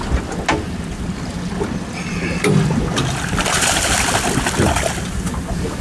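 A hooked false albacore splashing and thrashing at the surface beside the boat, a dense run of splashing from about three and a half seconds in, over wind on the microphone and a steady low hum. A sharp knock about two and a half seconds in is the loudest sound.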